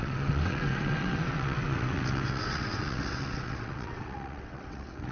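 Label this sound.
motorcycle engine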